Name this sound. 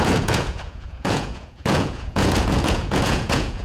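gunfire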